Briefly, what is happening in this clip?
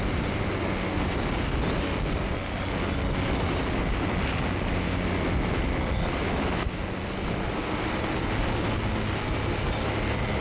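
Paramotor (powered paraglider) engine and propeller running steadily in flight.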